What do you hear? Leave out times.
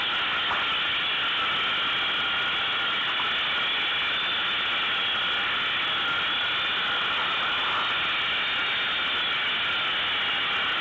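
ATV engine running steadily under way, loud and unchanging throughout.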